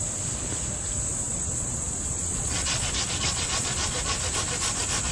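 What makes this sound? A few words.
hand saw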